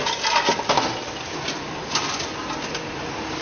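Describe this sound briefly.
Popped popcorn being scooped and swept by hand across a popcorn machine's stainless-steel cabinet floor into paper popcorn bags, in about five short rustling, scraping bursts.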